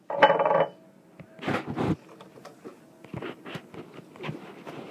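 Close handling and rustling noises: a short, loud scrape about half a second in, then a string of softer rustles and small knocks.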